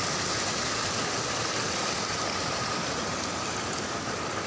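Water rushing over a rock ledge into a river: a steady, even rush of white water.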